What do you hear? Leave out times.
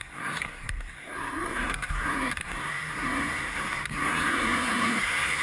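Honda CRF250R's single-cylinder four-stroke motocross engine revving up and falling off again and again as the rider works the throttle over the track, with long stretches held at high revs. Many sharp knocks and crackles cut through it, heard through a helmet-mounted camera.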